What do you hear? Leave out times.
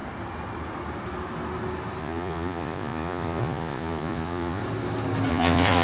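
A motor vehicle approaching in the street.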